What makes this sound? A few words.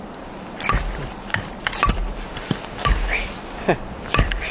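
knocks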